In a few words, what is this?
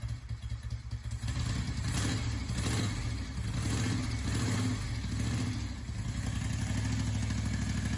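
motorcycle engine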